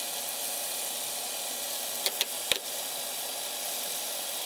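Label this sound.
frying food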